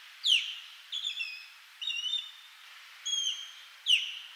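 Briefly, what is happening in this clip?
Osprey calling.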